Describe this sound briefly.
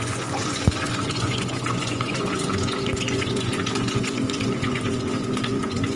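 Eggs frying in hot oil in a nonstick pan: a steady sizzle with many small crackling pops.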